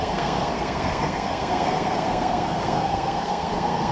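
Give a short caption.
Racing go-kart running at speed, heard from a camera mounted on the kart: a steady whine over continuous rumble that drifts up and down in pitch as the kart speeds up and slows through the corners.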